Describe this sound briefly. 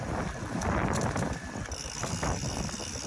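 Ride on a Specialized Turbo Vado electric bike: tyre noise on concrete mixed with wind buffeting the microphone, throughout. A faint, high, steady whine comes and goes a few times.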